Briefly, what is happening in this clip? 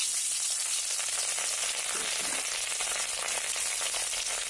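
Turmeric-rubbed pieces of catla fish frying in hot oil in an aluminium kadai.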